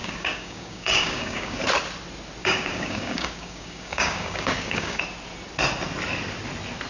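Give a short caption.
Rolling pin working pie dough on a countertop.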